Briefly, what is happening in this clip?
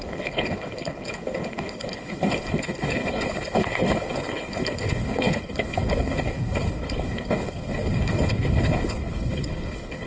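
Mountain bike rolling over a rough dirt trail.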